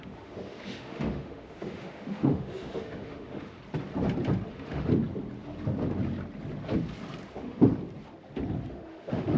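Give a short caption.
Small waves slapping and lapping irregularly against the hull of a small drifting boat, with wind buffeting the microphone.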